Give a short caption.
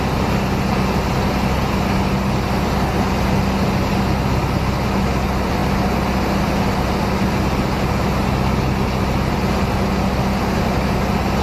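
Cessna 150's four-cylinder Continental O-200 engine and propeller droning steadily in flight, with a constant rush of air.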